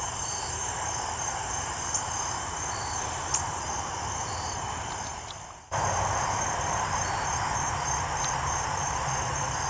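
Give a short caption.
Crickets chirping in a steady high trill.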